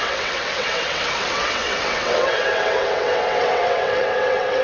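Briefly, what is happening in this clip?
Recorded steam whistle from a 3-rail O-scale model steam locomotive's onboard sound system.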